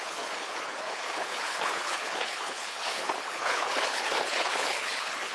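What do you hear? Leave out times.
Choppy seawater splashing and sloshing against the hull of a fishing boat: an even hiss of water broken by many small irregular splashes.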